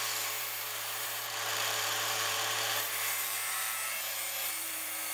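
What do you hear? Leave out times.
A 14-inch 1200 W abrasive cut-off saw running, its spinning abrasive wheel grinding the edge of a steel knife blank pressed against it. Steady loud grinding over the motor's whine, easing off briefly a couple of times as the blade is shifted.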